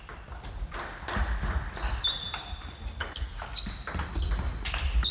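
Table tennis ball struck back and forth in a rally, bats and table giving sharp clicks with a short ringing ping, roughly every half second from about two seconds in.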